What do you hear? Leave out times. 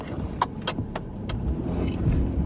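Car driving slowly, heard from inside the cabin: a steady low rumble of engine and tyres.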